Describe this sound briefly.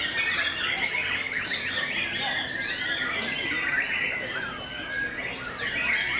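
White-rumped shama (murai batu) singing a continuous, dense stream of rapid, varied whistles and chirps.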